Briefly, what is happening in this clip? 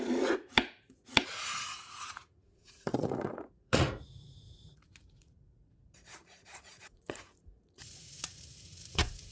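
A rapid run of kitchen food-prep sounds: sharp knocks and chopping strokes on a cutting board, with short bursts of scraping and rustling between them.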